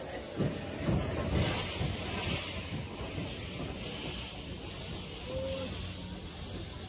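JNR Class D51 steam locomotive D51 200 moving off. A few deep exhaust chuffs come in the first two seconds, then a loud steady hiss of steam as it rolls past.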